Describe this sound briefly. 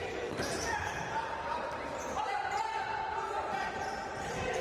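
Futsal ball being kicked and bouncing on the floor of a large sports hall, with players' voices calling throughout.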